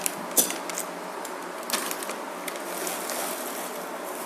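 A few sharp snips and crinkles as scissors cut open a plastic snack packet in the first two seconds, then a steady low hiss and hum.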